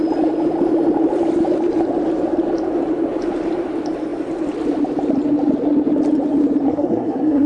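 Muffled, steady rushing and gurgling of water picked up by a camera held under the surface.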